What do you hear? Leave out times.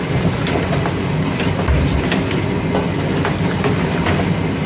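A wooden spoon stirs spiced chicken pieces frying in an aluminium pot, with scattered scrapes and light clicks against the metal over a steady low hum.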